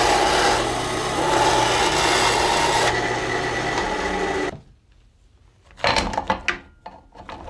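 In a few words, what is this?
band saw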